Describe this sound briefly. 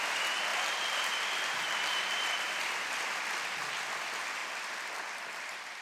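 Audience applauding.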